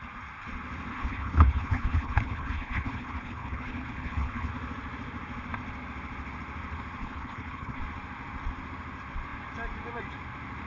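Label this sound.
quad bike engine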